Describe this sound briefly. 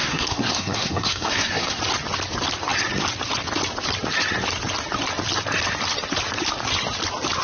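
Pack burro walking on pavement, its hooves clip-clopping steadily with a continual patter of clicks, heard close up from the pack saddle it carries.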